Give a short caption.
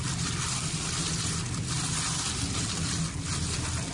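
Chicken pieces being pressed and turned by a plastic-covered hand in a glass bowl of flour and cornflour: soft, irregular rustling and scrunching of the dry flour coating.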